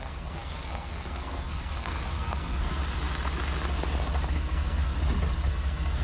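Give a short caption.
Pickup truck driving over a gravel driveway: engine rumble with tyres crunching on the gravel, growing louder as it approaches.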